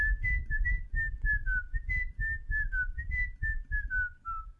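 Someone whistling a quick, wandering tune of short notes, about three a second, that stops shortly before the end. An uneven low rumble of noise runs underneath.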